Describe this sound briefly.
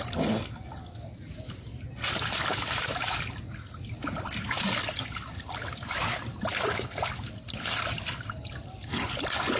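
Hands sloshing and splashing through shallow muddy water while groping for fish by hand, in irregular bursts with short quiet gaps.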